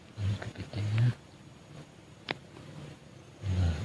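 Short low-pitched vocal sounds: two in the first second and a half and another starting just before the end, with a single sharp click about two and a half seconds in.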